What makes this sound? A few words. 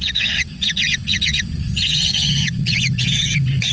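kingfisher chick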